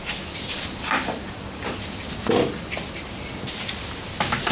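A few light knocks and clicks of a plastic syringe and containers being handled and set down on a bench. The sharpest knock comes about two and a half seconds in, with a softer one about a second in and small ticks near the end.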